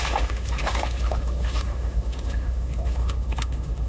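Hooked mackerel splashing at the surface beside a kayak, with water sloshing and dripping, busiest in the first second and then a few lighter splashes. A steady low rumble runs underneath.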